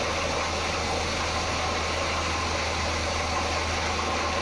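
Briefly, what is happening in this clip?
Borewell drilling rig running steadily at 6.5-inch bore drilling: a loud, even machine noise with a constant low hum.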